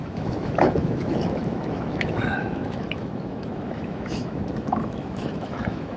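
Steady wind and water noise on an open fishing boat, with scattered knocks and clicks as a fish is handled in a landing net; one sharper knock about half a second in.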